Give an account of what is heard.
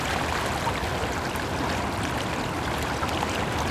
Soundscapes > Nature
Sound of current in the Mapocho River, Chile.
Recording made in Chile, Santiago, on the Mapocho River, near the airport, at 6:00 pm, recorded with Zoom H6.